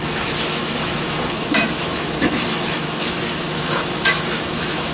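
Food sizzling in a cast-iron skillet as metal tongs stir and toss spinach, chicken and vegetables through it, with a few light clicks of the tongs against the pan.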